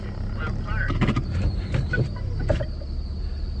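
A loud car engine running, heard from inside the cabin as a steady low rumble, with a faint high whine and a few small clicks and knocks.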